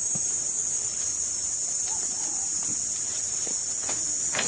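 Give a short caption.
A steady, high-pitched insect drone that fills the background.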